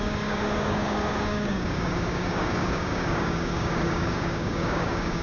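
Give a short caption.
Electric motor and propeller of a battery-powered radio-controlled model aircraft, heard from on board, droning at steady pitches that step with the throttle.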